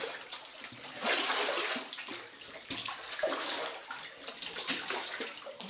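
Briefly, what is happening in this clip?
Footsteps wading through shallow water in a rock tunnel: repeated, irregular splashing and sloshing with each stride.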